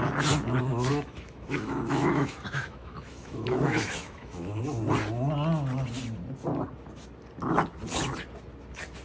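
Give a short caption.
Dogs and a puppy growling as they play-fight, in repeated bouts of low growls rising and falling in pitch.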